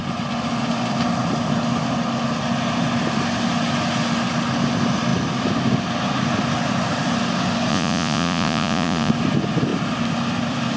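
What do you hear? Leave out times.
John Deere 975 combine harvester running steadily under load while threshing and unloading grain through its auger, a constant diesel drone with a steady hum, with a tractor running alongside.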